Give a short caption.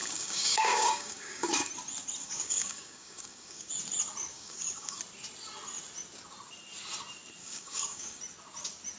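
Wooden spatula stirring and scraping a simmering curry in a large aluminium pot, with scattered knocks against the metal.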